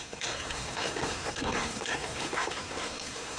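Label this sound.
rain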